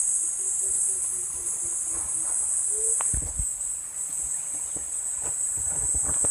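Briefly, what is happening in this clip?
A steady, high-pitched insect chorus of crickets at a freshwater pond edge.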